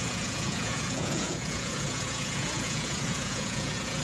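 Steady engine and road noise of a moving vehicle, heard from on board, with a brief louder swell about a second in.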